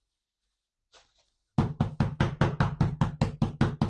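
Wooden meat mallet pounding a slice of pork neck through a plastic bag on a plastic cutting board, flattening it into a thin schnitzel. Rapid, even blows come about six a second, starting a couple of seconds in.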